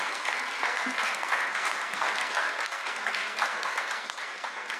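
Audience applauding: many hands clapping in a dense, even patter that eases off slightly near the end.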